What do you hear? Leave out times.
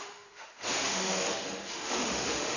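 Large latex balloon squeaking and rubbing as it is squeezed under a sitter's weight and hands. The sound is loud and comes in long stretches with short breaks between them.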